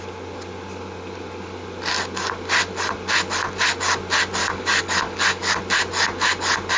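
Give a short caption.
80-grit sandpaper on a flat Lexan block being swiped by hand across the wooden neck heel of a 1966 Guild Starfire, taking the heel down for a neck reset.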